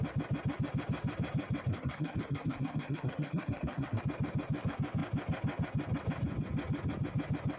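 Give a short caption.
Small engine of a motorized outrigger fishing boat (bangka) running steadily, with a fast, even beat and no change in speed.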